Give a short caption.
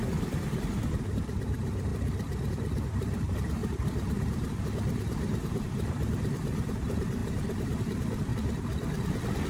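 Tiger Moth biplane's de Havilland Gipsy Major four-cylinder inverted inline engine running steadily at low power while taxiing, heard from the open cockpit.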